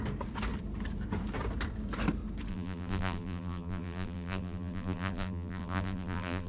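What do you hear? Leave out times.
Bottles knocking and clinking as they are set onto fridge shelves one after another, in an irregular run of sharp clicks over a steady low hum.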